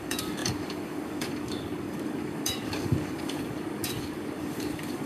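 Metal spatula scraping and clinking against an aluminium kadai as chicken pieces in masala are stirred and dry-fried (the kosha stage of a curry), with a few sharp clinks over a faint steady hum.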